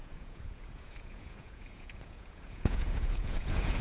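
Light wind noise with the ngalawa outrigger canoe at rest in shallow water, then an abrupt change about three seconds in to loud wind buffeting the microphone as the canoe sails.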